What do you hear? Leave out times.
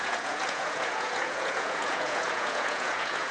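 Theatre audience applauding, a dense, steady clapping that holds at the same level throughout.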